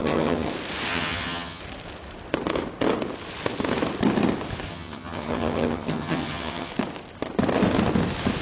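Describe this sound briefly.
Fireworks display.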